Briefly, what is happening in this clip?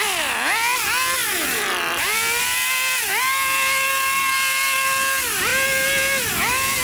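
Small petrol engine of lawn-care equipment running at high revs, cutting very tall, overgrown grass.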